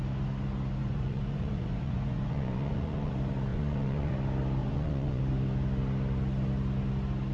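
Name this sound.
ship engine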